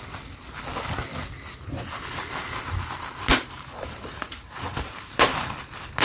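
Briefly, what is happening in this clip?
Plastic bubble wrap crinkling, with sharp single pops of its air bubbles bursting.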